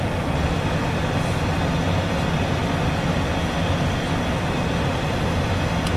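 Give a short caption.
Steady cockpit noise of an Embraer Phenom 100 twin-turbofan jet descending on approach to land: the rush of air over the airframe and the low hum of its engines.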